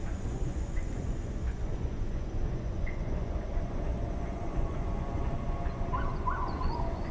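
A dense, steady low rumble, with a few short rising chirps about two-thirds of the way through.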